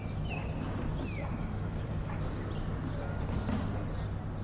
Outside the baker's
Captation ZOOM H6